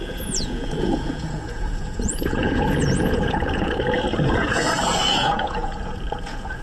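Bottlenose dolphins whistling underwater: several short high whistles that dip and rise in pitch. Underneath is a steady rumble of water and bubble noise, with a short hissing burst about four and a half seconds in.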